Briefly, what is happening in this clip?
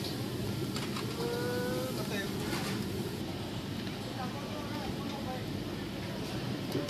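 Busy restaurant kitchen: a steady loud roar from the steamers and extractor hood, with frequent sharp clinks of steel plates and utensils.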